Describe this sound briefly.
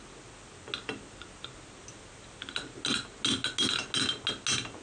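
Metal corkscrew with a wooden handle clinking and knocking against the inside of a glass bottle as the bottle is tilted and turned.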